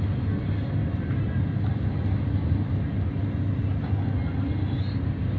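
Steady engine and road rumble heard from inside a moving road vehicle travelling at speed, deep and unbroken throughout.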